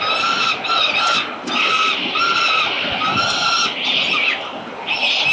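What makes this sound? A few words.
peregrine falcon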